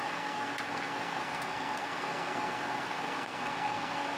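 Steady whirring hiss of equipment cooling fans in a radio repeater rack, with a steady whine under it. A few faint clicks come from a screwdriver fastening a rack-mount unit.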